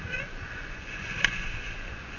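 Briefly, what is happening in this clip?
Mountain bike rolling fast downhill over a dry-leaf forest trail, with a steady rolling hiss and low wind rumble.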